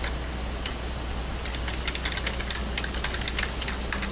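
Typing on a computer keyboard: irregular key clicks as a search query is entered, over a low steady hum.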